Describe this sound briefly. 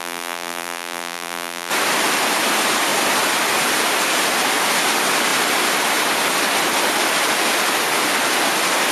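Whitewater rapid rushing steadily, an even, unbroken noise of churning river water pouring through a hole.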